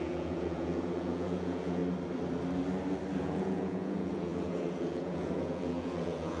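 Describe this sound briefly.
A pack of speedway bikes racing, their 500 cc single-cylinder engines running hard in a loud, steady drone of several tones whose pitch shifts as the riders go through the bends.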